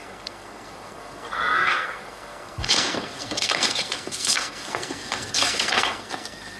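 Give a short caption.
A crow cawing.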